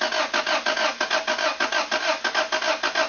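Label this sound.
car engine cranking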